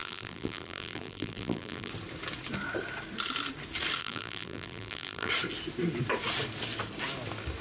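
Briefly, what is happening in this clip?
Intermittent rustling and scraping in short bursts over faint murmured voices in a crowded room.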